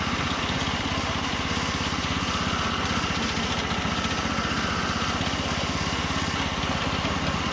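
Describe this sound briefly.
Small engine of a 7¼-inch gauge BR Class 03 outline miniature locomotive running steadily as the loco travels along the track.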